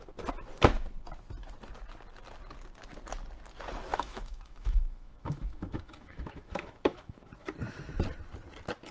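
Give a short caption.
Cardboard hobby box of Panini Select baseball cards being opened and its foil card packs pulled out and laid down.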